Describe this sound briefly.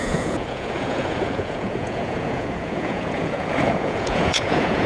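Wind buffeting the microphone over sea surf washing against a rocky shore, swelling and easing.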